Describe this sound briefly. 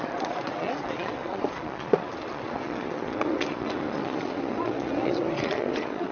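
Several people talking in the background, no words clear.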